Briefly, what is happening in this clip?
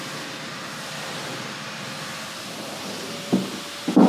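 Footsteps on the bare floor of a house under construction: a few dull thumps.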